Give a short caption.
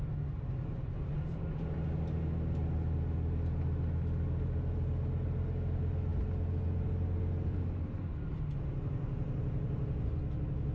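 Interior sound of a Volvo B9R coach at cruising speed: its rear-mounted six-cylinder diesel engine running steadily under load, with road and tyre noise.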